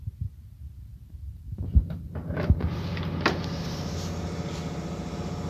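Sounding tape being reeled up out of a ballast tank's sounding pipe: a mechanical whirring with a few sharp metal knocks about one and a half to three seconds in, over a steady machinery hum that comes in about one and a half seconds in.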